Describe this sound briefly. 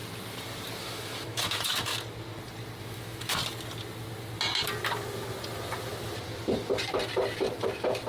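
Electric food slicer running, a steady motor whine whose pitch wavers slightly as a peeled sweet potato is pushed through the rotating blade.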